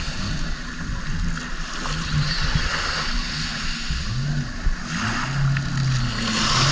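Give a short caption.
A jet ski's engine running as it pulls away across the water.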